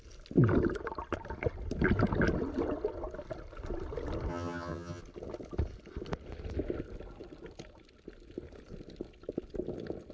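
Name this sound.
water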